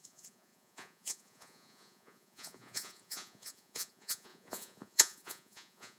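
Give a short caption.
A baby biting and chewing a crisp spinach, kale and apple teething wafer.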